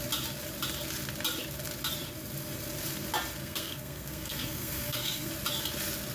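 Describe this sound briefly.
Fried rice sizzling in a wok.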